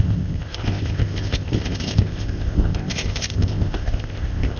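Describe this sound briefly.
Mountain bike ridden at speed along a dirt forest trail: a steady rumble of tyres and wind on the camera microphone, with many quick rattles and clicks from the bike over the bumps.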